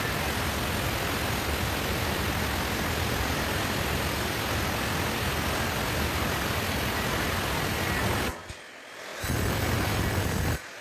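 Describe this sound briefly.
Handheld angle grinder dry-cutting a black granite slab.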